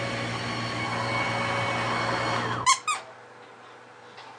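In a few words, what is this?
exercise machine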